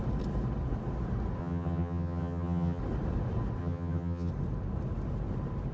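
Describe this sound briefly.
Car driving on city streets.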